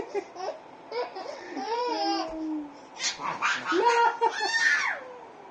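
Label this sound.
baby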